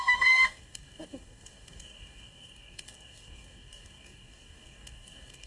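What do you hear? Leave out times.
Night campsite ambience: a steady, faint high chirring of crickets with scattered small crackles from a campfire.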